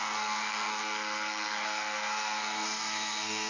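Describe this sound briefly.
Electric random orbital sander running steadily, sanding paint and primer off a plastic car bumper.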